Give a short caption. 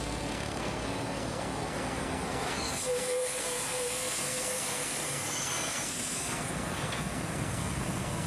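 Heavy diesel trucks and other road traffic going by, engines running steadily.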